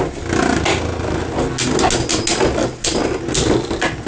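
Beyblade Burst tops, Saber Valkyrie among them, spinning against each other in a battle: a steady low whir broken by a series of sharp clicks as they collide, several in quick succession near the middle.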